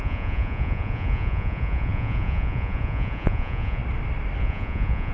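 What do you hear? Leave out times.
Steady low rumble and hiss from a trail camera's microphone, like wind on the microphone.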